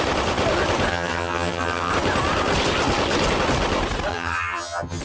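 Sustained automatic fire from two submachine guns, a continuous rapid rattle of shots that breaks off about three and a half seconds in, with a man yelling over the end of it.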